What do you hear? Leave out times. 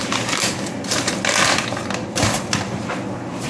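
Rustling and crinkling of a paper packet being handled and opened, among a scatter of light clicks and taps.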